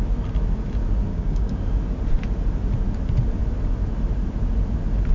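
Steady low background rumble, with a few faint clicks of computer keys being typed.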